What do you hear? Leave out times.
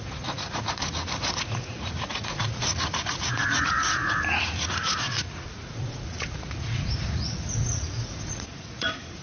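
Chef's knife working through raw stingray flesh on a wooden chopping block: occasional single knocks of the blade on the wood.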